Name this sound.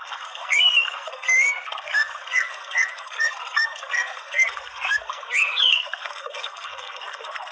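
leafbird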